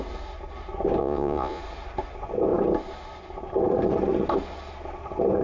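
Old Farberware electric percolator perking hard: about five gurgling spurts, roughly one every second and a half, as boiling water surges up the stem into the glass knob, with sharp ticks among them.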